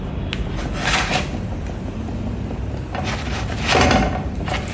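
Shawarma wraps pushed and slid across an oiled nonstick frying pan by hand: a few short scraping rustles of the crisp bread on the pan, the loudest about three-quarters of the way through.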